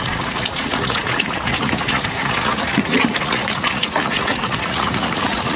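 Chopped roast pork stewing in its sauce in a wok: steady wet bubbling and sputtering, with the meat being stirred and turned in the sauce near the start.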